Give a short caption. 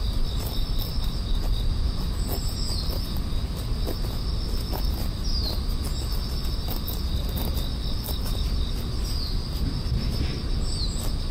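Steady, faint high-pitched insect chorus outdoors.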